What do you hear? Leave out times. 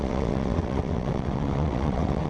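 Dirt bike engine running under way, revving up and down again and again as the rider rolls on and off the throttle.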